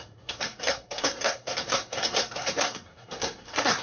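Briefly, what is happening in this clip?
Toy Nerf foam-dart blaster being fired over and over.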